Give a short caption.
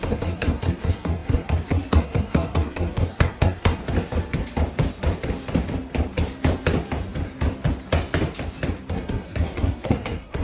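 Boxing gloves pounding a freestanding punching bag in a nonstop flurry.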